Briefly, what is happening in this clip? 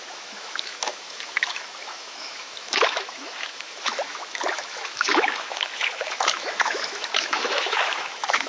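Kayak paddle strokes: a double-bladed paddle dipping and splashing in calm water at an uneven pace.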